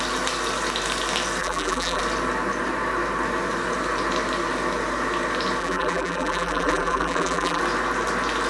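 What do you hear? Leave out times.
Hot oil sizzling and crackling steadily in a cast-iron skillet as a garlic clove, thyme sprigs and quartered button mushrooms fry in it.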